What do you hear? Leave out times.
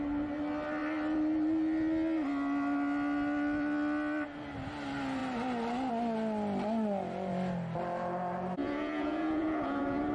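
Racing car engines at high revs, the pitch holding, stepping with gear changes and sweeping down as the cars slow. The sound breaks off and restarts abruptly a few times.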